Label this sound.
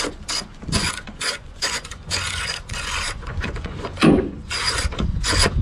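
ratchet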